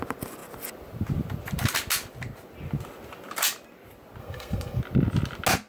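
Modified Nerf Elite Fire Strike spring pistol, with a heavier spring and the air restriction removed, handled and primed with a sharp click, then fired near the end. The shot is the loudest sound: a hard snap as the dart strikes a cardboard box.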